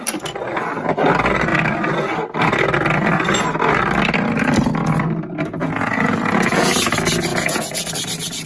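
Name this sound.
wooden table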